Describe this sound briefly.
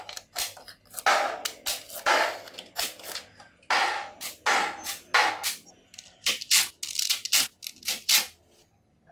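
Small magnetic balls clicking and snapping against each other as blocks of them are handled, with short scraping runs as a plastic scraper is pushed between rows to split them off.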